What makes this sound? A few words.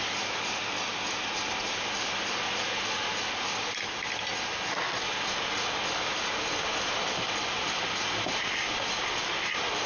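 handling noise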